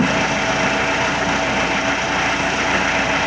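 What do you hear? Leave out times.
Distant aerial fireworks shells bursting: about a dozen sharp bangs at irregular intervals, each trailing a short echo.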